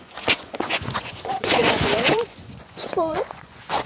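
Feet scuffing and shifting in playground wood-chip mulch, with a few sharp knocks early on. A child's short wordless vocal sounds come in around the middle and again near the end.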